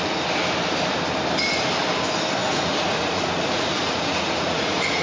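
Bottling-line machinery running steadily, with glass bottles clinking and rattling as the conveyor carries them along. Two brief high squeaks come about one and a half seconds in and near the end.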